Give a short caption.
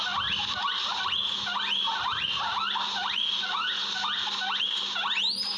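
Guinea pigs wheeking.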